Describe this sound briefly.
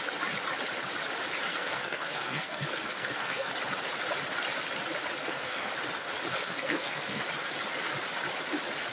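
River rapids rushing over rocks: a steady, even rush of white water.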